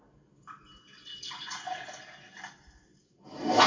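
Liquid poured from a silver pot into a porcelain cup: a faint trickling splash starting about a second in and lasting about two seconds. Near the end a much louder sound swells up, heard through a television's speaker.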